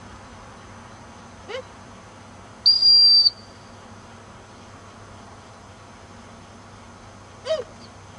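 A dog-training whistle blown once in a single steady, high, loud blast about half a second long, a little past two and a half seconds in: the stop signal to a dog sent far out. Two short pitched calls are heard faintly before and after it.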